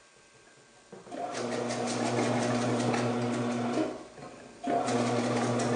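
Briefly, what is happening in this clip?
Commercial vegetable cutting machine running with a steady motor hum and the rattle of its disc slicing leafy greens.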